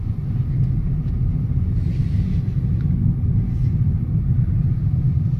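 Steady low rumble of a car driving, engine and tyre noise heard from inside the cabin.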